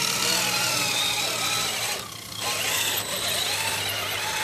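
Electric motors and gear trains of RC scale crawler trucks whining as they are driven over rough ground, the pitch rising and falling with the throttle and dipping briefly about two seconds in.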